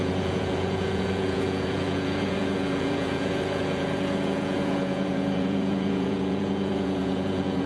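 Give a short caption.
Walker T27i zero-turn mower's Kohler engine and leaf-vacuum blower running as a steady hum.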